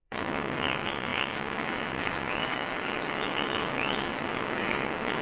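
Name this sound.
bird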